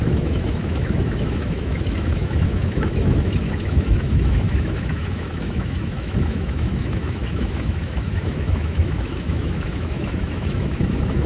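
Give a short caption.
Thunder rumbling low and long over steady rain, with scattered raindrop ticks.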